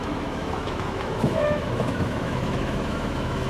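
Rear-loader garbage truck running its hydraulic packer cycle, with the diesel engine running: a loud, steady mechanical noise with a few short squealing tones about halfway through. It cuts off suddenly just before the end.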